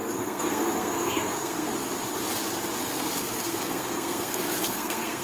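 Steady insect drone with two thin high tones held throughout, over a low steady hum of distant traffic. A few faint short chirps come through, about half a second in, about one and a half seconds in, and near the end.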